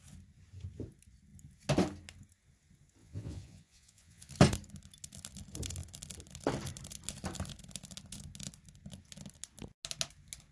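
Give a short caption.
Potato wedges and bacon sizzling in a cast-iron skillet, a steady hiss.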